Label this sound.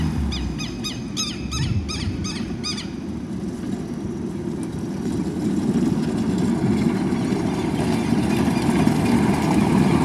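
aircraft engine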